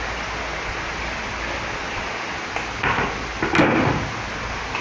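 Steady hiss of a recording microphone, with a short burst of noise about three seconds in and a louder rush of noise lasting about half a second just before four seconds in.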